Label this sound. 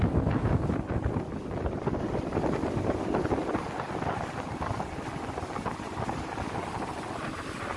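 boat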